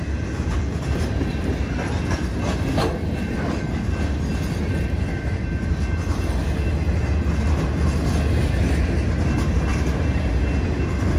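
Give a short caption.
Freight cars of a long mixed freight train rolling past close by: a steady rumble of steel wheels on rail, with clickety-clack as the wheels cross rail joints.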